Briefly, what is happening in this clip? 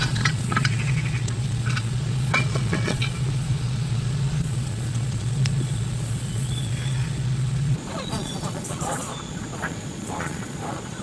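Wood campfire crackling.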